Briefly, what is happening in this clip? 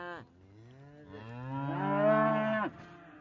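A cow mooing: a run of about four long moos in a row, each dropping in pitch as it ends.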